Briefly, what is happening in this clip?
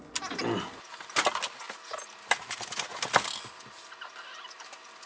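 Handling of food packaging: a plastic water bottle set down.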